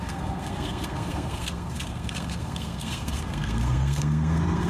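Scattered faint clicks of hands handling wiring and connectors in an engine bay over a low rumble. About three and a half seconds in, a louder vehicle engine comes in and rises in pitch.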